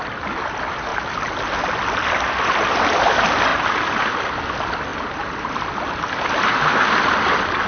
Karmøy, Norwegen - Norway, Akresand, beach, water rock
At Akrasand beach on a mild windy summer day. The sound of water waves rushing to the hear stoney obersprung. In the distance the gurgeling sound of a water maelstrom.
-international sound scapes - topographic field recordings and social ambiences